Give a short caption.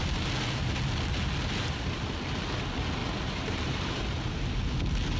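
Heavy rain beating on a car's windshield, heard from inside the car, with a steady low rumble beneath that swells and eases.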